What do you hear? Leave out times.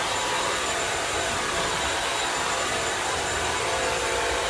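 Bissell CrossWave wet-dry vacuum running steadily while vacuuming and washing a vinyl floor at the same time, a loud even motor and suction noise with a faint high whine.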